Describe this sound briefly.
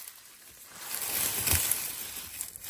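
Rustling and crunching of forest-floor vegetation with a few soft low thumps, as a person moves through the undergrowth.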